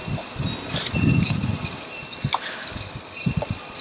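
Pages of a paper colouring book being turned and handled, with a few soft knocks, while faint high ringing tones come and go in the background.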